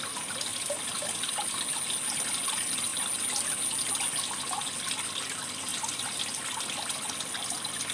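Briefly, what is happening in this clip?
Aquarium water trickling steadily, with many small ticks and bubbles.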